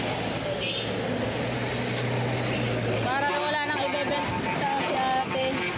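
A vehicle engine idling nearby with a steady low hum that fades out about three-quarters of the way through, under a busy background of voices.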